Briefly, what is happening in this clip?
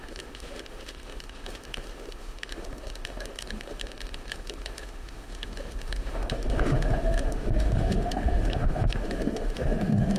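Underwater sound through a submerged camera.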